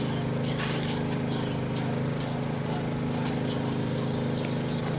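A steady, even mechanical hum of unchanging pitch, like a motor running, with faint scattered clicks and a sharper click about a second in.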